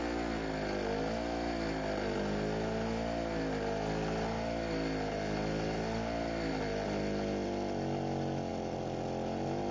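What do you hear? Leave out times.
SIP Medusa T951 two-stroke generator engine running under the load of a work light.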